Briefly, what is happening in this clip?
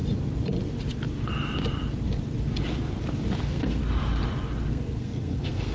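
Low steady room hum with a few faint ticks and soft rustles as fingers pick excess dubbing off a fly held in the vise.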